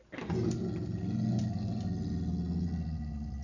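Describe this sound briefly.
Brief scuffling sounds.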